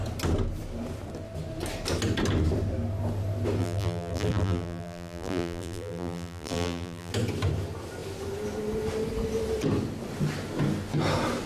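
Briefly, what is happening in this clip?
NAMI Lift platform lift travelling under hold-to-run control: a steady motor hum with scattered clicks and clunks as the platform moves in its enclosed shaft.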